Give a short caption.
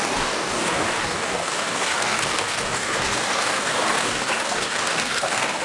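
Shallow river water rushing and babbling over rocks, a steady, even wash of sound.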